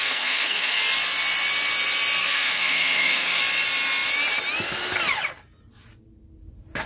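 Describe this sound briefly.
DeWalt circular saw cutting a long stroke through a treated deck board. The motor runs steadily under load, its pitch wavering as the blade is pushed along.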